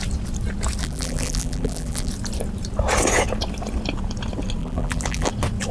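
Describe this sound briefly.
Close-up eating sounds: fingers squishing and mixing rice with dal on a plate, and chewing with wet mouth clicks and smacks. The clicks come irregularly throughout.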